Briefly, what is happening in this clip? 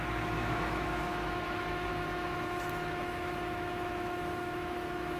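Claas Jaguar 970 forage harvester with its V8 engine running under load, chopping sorghum: a steady drone with a continuous high-pitched whine, joined by the engines of tractors hauling silage trailers alongside.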